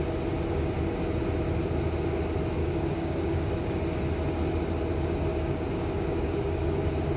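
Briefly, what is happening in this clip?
Steady low rumble with a constant engine hum, from an idling bus mixed with a freight train rolling past a railroad crossing.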